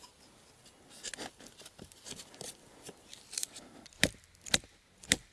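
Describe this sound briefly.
Wood being struck.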